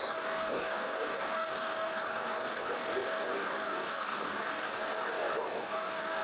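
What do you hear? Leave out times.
Canister vacuum cleaner running steadily as its hose nozzle is worked over a wooden floor, sucking up white dust.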